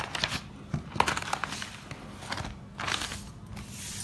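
Paper pages of a spiral-bound notebook being turned and pressed flat by hand: several soft rustling swishes with a few small clicks.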